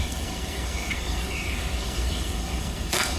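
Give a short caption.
Woodland ambience: scattered bird chirps over a low steady rumble.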